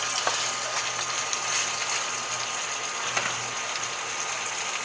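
Chicken pieces sizzling in a stainless steel pot on an induction cooker: a steady hiss, with a few light knocks scattered through it.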